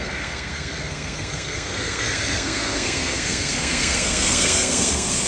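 Passenger plane flying low overhead, its engine noise building steadily louder, with a rising hiss near the end.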